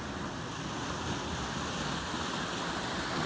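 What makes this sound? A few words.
ocean waves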